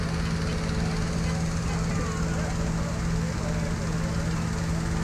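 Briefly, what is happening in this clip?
Small gas engine of a balloon inflator fan running at a steady pitch, blowing cold air into a balloon envelope on the ground, with crowd chatter around it.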